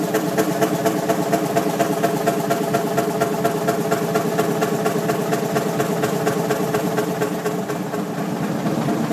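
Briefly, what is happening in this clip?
1930 Fairbanks Morse 450 hp six-cylinder two-stroke diesel engine running steadily, with an even, rhythmic beat.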